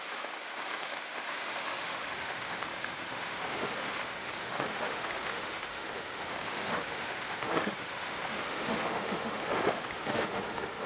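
Steady rain falling on a tarp shelter, a constant hiss with scattered sharper taps, the loudest in the second half, where a spoon knocks against camp cookware.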